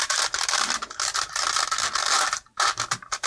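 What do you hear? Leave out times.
A 5x5 Rubik's cube being turned fast by hand while the edge-positioning algorithm is worked through: plastic layers clicking and scraping in quick runs, broken by a few short pauses.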